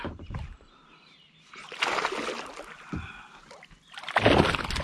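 A hooked bass splashing at the water's surface as it is reeled to a kayak, in three bursts, the last and loudest near the end.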